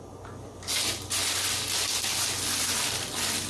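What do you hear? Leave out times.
Deli paper rustling and crinkling in irregular bursts as sliced cheese is peeled off the stack and laid onto a pizza, with a low steady hum underneath.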